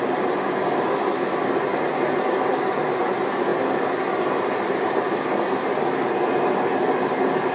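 Melting furnace's burner running full on, a loud steady rushing noise of flame and forced air that does not change.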